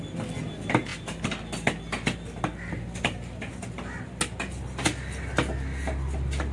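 Sharp, irregular clicks and taps of a large knife cutting through fish flesh and bone against a cutting block, a few strikes a second. A low steady hum grows louder about halfway through.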